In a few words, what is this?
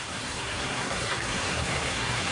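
rain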